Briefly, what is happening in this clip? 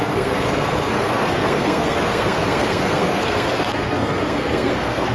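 River water babbling steadily.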